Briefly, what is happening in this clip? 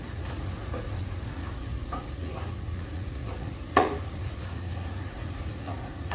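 Plastic spatula stirring and scraping chopped broccoli and egg around a non-stick pan, with a faint frying sizzle underneath and scattered light taps of the spatula on the pan.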